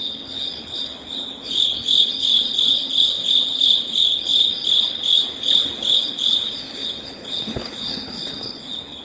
Seoul Arts Tunnel, ramp tunnel, bugs chirping in nice reflection
예술의전당 경사로 터널, 풀벌레